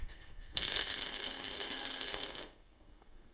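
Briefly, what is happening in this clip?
MIG welder tack-welding a steel box-section trailer frame: two bursts of crackling arc.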